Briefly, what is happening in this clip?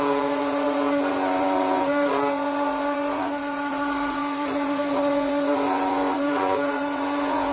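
CNC router spindle running with a steady high whine while its bit engraves grooves into a wooden board, with uneven bursts of cutting noise as the bit moves along the lines.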